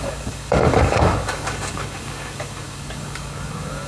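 Plastic SKIL 40V battery pack sliding and clicking into place on its charger: two sharp clicks about half a second apart, a little after the start, then a few faint ticks. Near the end the charger's cooling fan kicks on with a faint rising whine, starting to cool the hot battery before charging.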